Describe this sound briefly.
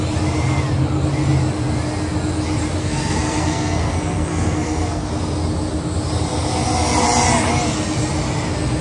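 UTO U921 quadcopter's large motors and propellers buzzing in flight, the pitch rising and falling as the throttle changes. Loudest just after takeoff.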